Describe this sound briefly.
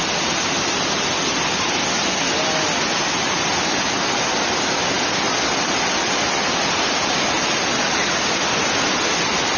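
Steady rush of a waterfall and white-water river rapids running over rocks.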